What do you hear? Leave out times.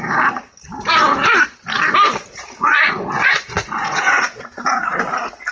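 Two young dogs fighting, growling and snarling at each other in a near-continuous string of loud bursts, with a few short lulls.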